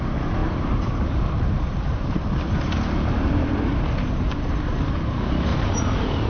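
Off-road motorcycle being ridden along a rough dirt trail: steady engine and riding noise heard from the bike itself, with a few light clicks and knocks.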